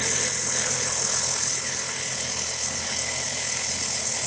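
Industrial gantry sewing machine with a 360° rotating head stitching heavy quilted jacket material at full speed: a steady, rapid stitching with a constant motor whine.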